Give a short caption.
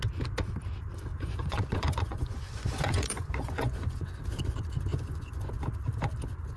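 Irregular metallic clicks, knocks and rattles of hands and tools working on copper water pipe while a section is cut out of it, over a steady low hum.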